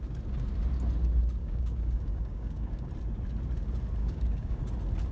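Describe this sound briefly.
Car driving along a wet road, heard from inside the cabin: a steady low rumble of engine and road noise.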